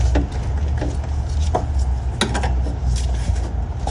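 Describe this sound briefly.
Socket ratchet clicking in short runs as 10 mm bolts on the engine top are worked loose, with light knocks of the tool and metal parts.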